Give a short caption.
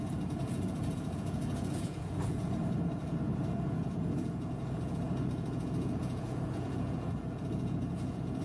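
Route bus engine running with a steady drone, heard from inside the bus.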